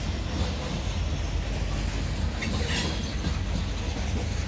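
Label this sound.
freight train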